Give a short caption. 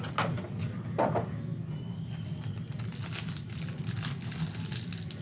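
Plastic cellophane wrap on a stack of trading cards crinkling as it is handled.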